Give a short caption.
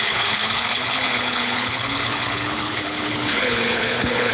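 A few light knocks.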